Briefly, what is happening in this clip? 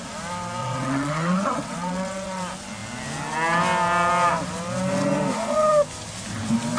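A herd of cattle mooing, many calls overlapping and following one another without a break.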